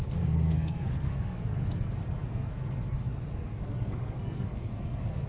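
Car engine and tyre rumble heard from inside the cabin while driving. A steady low engine hum eases off about half a second in, leaving a steady low road rumble.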